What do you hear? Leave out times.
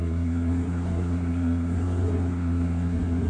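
Vehicle engine running steadily while driving over a gravel road, with a constant rumble of tyres on gravel underneath.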